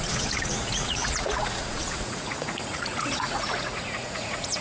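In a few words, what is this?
water splashing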